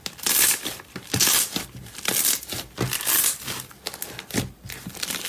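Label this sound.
slime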